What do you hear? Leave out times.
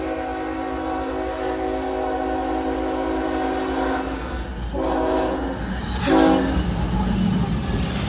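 Diesel freight train horn sounding a series of long chord blasts for a grade crossing.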